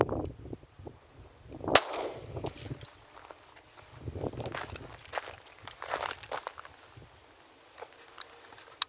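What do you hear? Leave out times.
Glock 20 10mm Auto pistol firing 180-grain SureFire factory range loads.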